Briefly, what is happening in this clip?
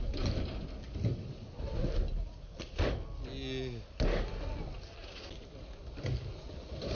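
Skatepark sounds: a low rolling rumble of wheels on asphalt.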